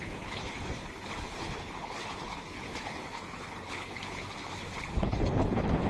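Strong wind buffeting the microphone, with choppy harbour water washing around the moored boat. A heavier gust comes in about five seconds in.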